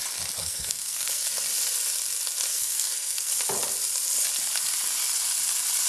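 Cubes of wild boar meat searing in hot fat in a stainless steel pot, a steady sizzle, with a few light clicks of metal tongs against the pot as the pieces are turned, the clearest about three and a half seconds in.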